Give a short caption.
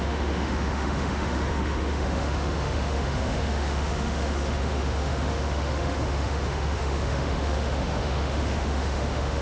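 Massey Ferguson 86 combine harvester running steadily while cutting wheat: its engine and threshing machinery make a loud, even drone with a strong low hum, heard from the driver's seat.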